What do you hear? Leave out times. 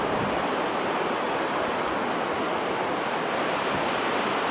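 Ocean surf breaking and washing up a sandy beach: a steady, even rush of water.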